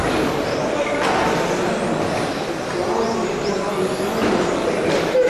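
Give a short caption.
Electric RC touring cars racing, their brushless 13.5-turn motors whining in passes over a steady background of tyre and hall noise, with a few sharp knocks.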